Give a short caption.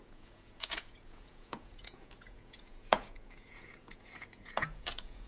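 Glasses and dishes clinking and knocking as they are handled, in irregular sharp clinks, about five of them louder than the rest.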